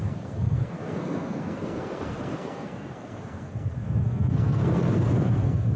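Sea waves washing on the shore with wind buffeting the microphone in gusts; the rumble eases off for a couple of seconds and swells again about four and a half seconds in.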